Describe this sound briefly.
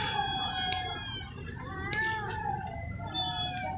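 Cats meowing.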